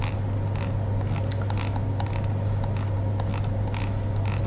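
Computer mouse scroll wheel ticking notch by notch, about two clicks a second, over a low steady electrical hum.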